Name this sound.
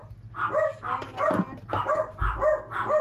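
dog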